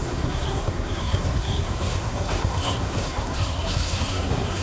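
Hot oil sizzling and bubbling in a large wok as chicken liver pieces deep-fry, over a steady low hum.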